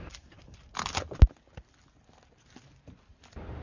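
An object being crushed under a car tyre: a burst of crunching and crackling about a second in, ending in one sharp thump, followed by a few faint crackles.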